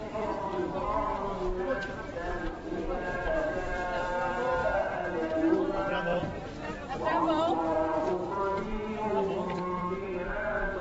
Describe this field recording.
While walking in the Arabic part of Jerusalem I stopped for a while on a little market place. People are passing by and the evening prayer is being announced. (Recorded with Zoom4HN).